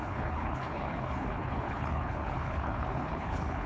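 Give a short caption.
Steady cabin noise of an Airbus A330-300 airliner in flight: an even roar of engines and airflow, strongest in the low end, with no change in level.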